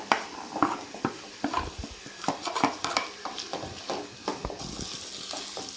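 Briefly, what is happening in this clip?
Chopped onion and capsicum tipped into hot oil in a kadai and stirred with a wooden spatula: a clatter of pieces and spatula knocks on the pan.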